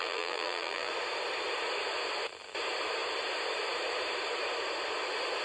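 Steady FM radio hiss from a Yaesu FT-817ND handheld receiving the SO-50 satellite's downlink, with a brief dip a little before halfway through. The satellite signal is nearly lost as the handheld antenna drifts off the satellite.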